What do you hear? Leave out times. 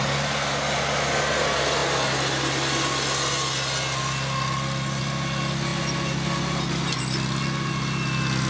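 Farmall Cub tractor's four-cylinder engine running steadily as it pulls a plow through the soil.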